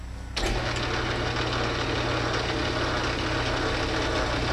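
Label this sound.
metal lathe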